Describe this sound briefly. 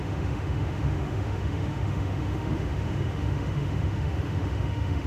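Steady rushing kitchen-stove noise: a covered wok steaming over a lit gas burner under the range hood, with a few light clinks of dishes here and there.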